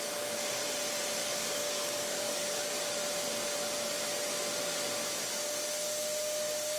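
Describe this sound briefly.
Kärcher WD2 Plus wet/dry vacuum switched on.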